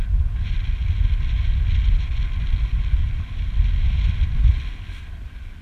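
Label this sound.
wind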